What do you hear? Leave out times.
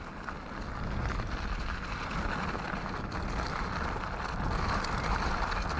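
Mountain bike riding on a dirt trail, heard from the bike-mounted or rider-worn action camera: steady tyre rumble and wind on the microphone, with a few sharp knocks from bumps.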